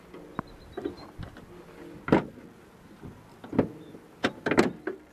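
Truck hood being unlatched and lifted: a series of sharp metal clicks and clunks, the loudest about two seconds in and a quick cluster near the end, over a faint steady hum.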